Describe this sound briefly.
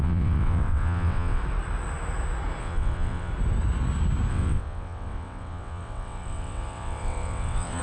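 Brushless electric motor and pusher propeller of a foam RC biplane (a Bix 3 with an added Bixler 1 wing) whining as it flies past.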